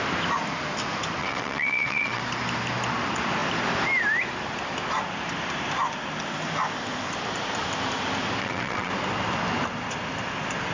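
A person whistling two short wavering notes and making short clicking sounds with the mouth to coax a cat, over steady street traffic.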